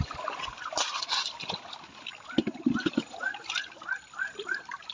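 Water splashing and trickling in a plastic gold pan as it is rinsed, washing fine black-sand concentrate down the pan into a metal bowl: the cleanup stage of gold panning.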